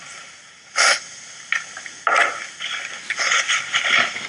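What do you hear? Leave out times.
Liquid poured from a plastic soda bottle into a glass, a splashing, hissing pour that comes and goes, with a few sharp knocks of bottle or glass on the counter.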